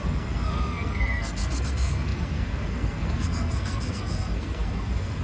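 Stray tabby kitten meowing faintly: a short high call about half a second in, and a longer, falling call starting near the end, over a steady low rumble.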